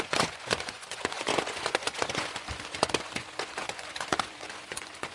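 Irregular light ticks and taps of rain dripping onto a plastic tarp shelter, mixed with small sticks being handled by a wood-burning camp stove.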